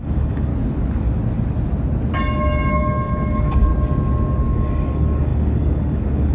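A tram rolling on its rails with a steady low rumble sounds its warning bell once about two seconds in: a single ringing chime that fades over about three seconds.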